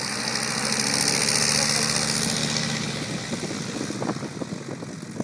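Light aircraft's piston engine and propeller running, swelling to a peak about one and a half seconds in and then easing off. Crackly ticks follow in the second half.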